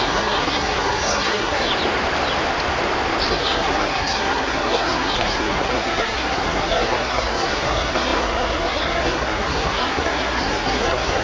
Sound effects > Natural elements and explosions
250710 20h09 Esperaza River Pacerelle Upstream MKE600
Subject : Recording the river from the most eastern pedestrian bridge in Esperaza, facing upstream. Sennheiser MKE600 with stock windcover P48, no filter. Weather : Processing : Trimmed in Audacity.
11260, 2025, Aude, Esperaza, FR-AV2, Hypercardioid, Juillet, July, MKE-600, MKE600, river, Sennheiser, Shotgun-mic, Shotgun-microphone, Single-mic-mono, Tascam, upstream, water